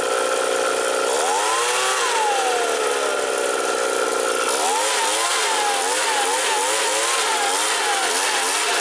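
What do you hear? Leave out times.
Ryobi two-stroke leaf blower engine running on its repaired carburetor.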